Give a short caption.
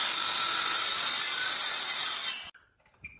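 Handheld electric circular saw ripping a pallet board lengthwise along a clamped guide board.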